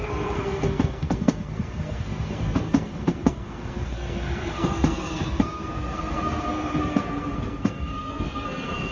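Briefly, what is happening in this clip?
Double-deck RER C electric multiple unit running past along the platform. A low whine falls in pitch, wheels clack sharply over the rail joints, and high steady squeals come and go.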